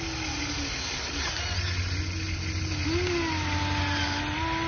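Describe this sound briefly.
Electric gear motors of a Huina 1593 RC excavator whining as the boom, arm and bucket are worked.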